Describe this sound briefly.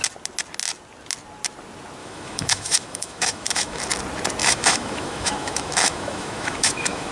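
Stick-welding arc powered by two 12 V car batteries in series, burning a thin 1.6 mm stainless steel rod: an irregular crackling and spitting with many sharp pops.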